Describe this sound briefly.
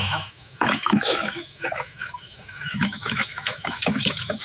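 Small fish being shaken out of a mesh net trap into a plastic basin: several bursts of flopping, slapping and rattling. After a break, faint scattered clicks and splashes under a steady high whine.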